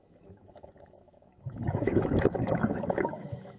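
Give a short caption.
Diver breathing underwater through a scuba regulator.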